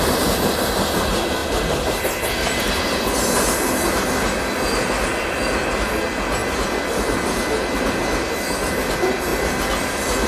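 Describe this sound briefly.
Freight train of hopper cars rolling past at a grade crossing, a steady noise of wheels on rail throughout.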